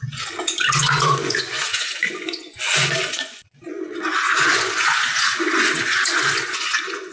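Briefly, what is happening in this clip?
Kitchen tap running into a sink, water splashing as spinach is rinsed under it, with soft handling knocks. The flow stops briefly a few times.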